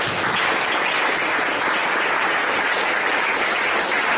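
Audience applauding steadily, many hands clapping at once: applause at the close of a talk.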